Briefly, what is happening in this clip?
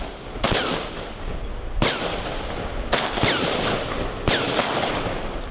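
A Geisha 'Geiko' 10-shot firework cake firing.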